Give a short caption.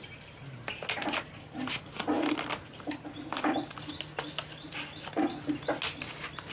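Empty cardboard firecracker tubes in a rubber-banded bundle being knocked and tapped into line by hand, making irregular light knocks and clicks.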